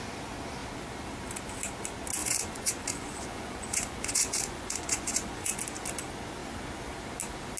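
Electrical arcing: a graphite pencil lead on a 12 V battery sparking against a copper cap, giving irregular clusters of sharp crackles and snaps from about a second in until near the end.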